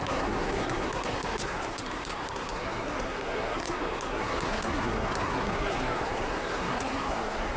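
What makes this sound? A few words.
fire and surf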